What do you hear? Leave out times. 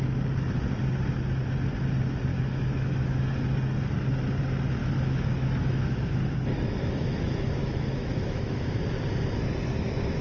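Single-engine propeller plane droning steadily, heard from inside the cabin with rushing air.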